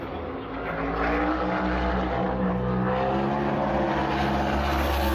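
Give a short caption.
Winged sprint car engine running hard on the track.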